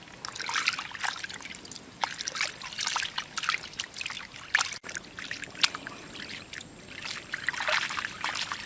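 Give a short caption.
Water trickling and splashing in short, irregular bursts, faint.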